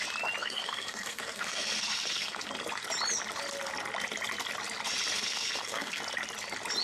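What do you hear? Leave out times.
Steady trickle of running water in a shallow bird bath, with an Oriental magpie-robin splashing as it bathes.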